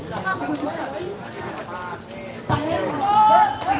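Several voices calling and shouting, with a strong sustained call near the end. Two short dull thuds come through, one just after the start and one about two and a half seconds in.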